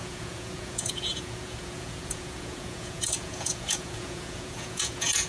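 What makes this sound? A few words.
trailer hitch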